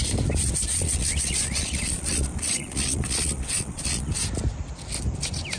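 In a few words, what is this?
scraping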